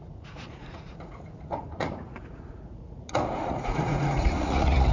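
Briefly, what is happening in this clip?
A few knocks and thumps.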